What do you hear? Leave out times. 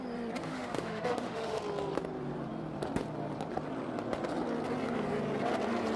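A pack of GT-class race cars running through a series of bends, many engines overlapping and rising and falling in pitch as they brake, shift and accelerate, with sharp cracks among them.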